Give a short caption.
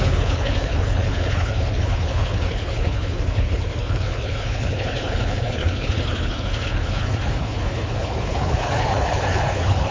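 TasRail diesel locomotives hauling an empty cement train away: a low engine rumble and the noise of the wagons on the rails, fading steadily as the train recedes.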